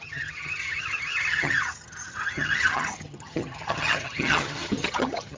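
A high squeal that wavers up and down, with several short splashes about two thirds of the way through as a hooked crappie thrashes at the surface while being reeled in.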